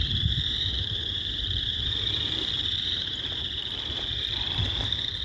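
A dense chorus of frogs calling continuously, blending into one steady high-pitched trilling din, with a low uneven rumble underneath.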